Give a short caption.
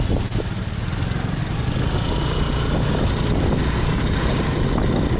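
Steady low rumble of a moving vehicle, engine and road noise.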